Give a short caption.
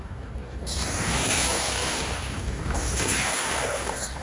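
A flock of wild ducks on a pond calling, with many short scattered calls throughout.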